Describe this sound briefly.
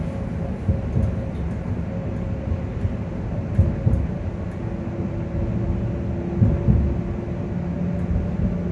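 Edinburgh tram's electric traction drive whining as the tram runs, several steady tones held over the low rumble of the car.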